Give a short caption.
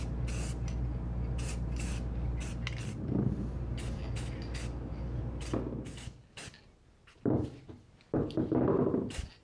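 Aerosol spray-paint can sprayed in a series of short hissing bursts, a dozen or more, as parts are painted.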